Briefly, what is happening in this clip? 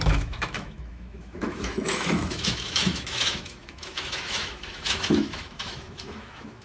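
A dog vocalising.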